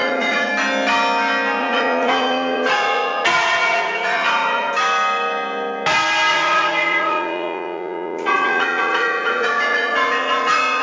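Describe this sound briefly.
The new ring of church bells in E-flat major, cast by Ecat, swinging and sounding together in rapid, overlapping strikes, loud and close in the bell chamber.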